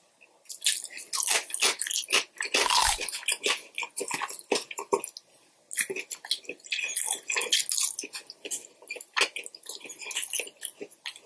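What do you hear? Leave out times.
Close-miked chewing and biting of Chinese fast food (broccoli, battered chicken and shrimp, noodles): many short crackling clicks and wet mouth sounds in irregular bursts, with brief pauses between mouthfuls.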